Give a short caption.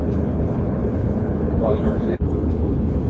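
Airliner cabin noise aboard an Airbus A319 in flight: a loud, steady low rumble of engines and airflow.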